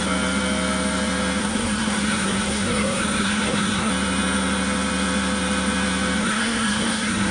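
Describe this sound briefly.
Abrasive blast cabinet in use, blasting rust off steel bayonet scabbard parts: a steady hiss of the air and grit stream over a constant machine hum.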